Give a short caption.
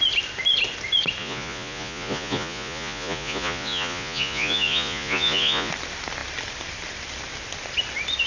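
Steady rain falling in woodland.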